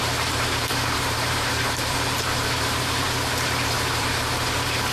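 Cornmeal-battered catfish frying in hot oil in a cast-iron deep fryer: a steady sizzle with scattered crackling pops.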